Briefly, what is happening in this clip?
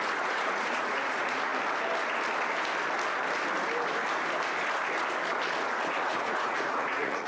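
Audience applauding steadily.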